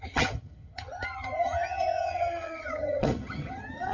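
Firework bangs: a sharp, loud one about half a second in and another just after three seconds, with several overlapping high-pitched calls in between.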